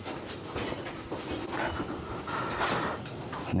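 Crickets and other night insects chirring steadily in high, continuous tones.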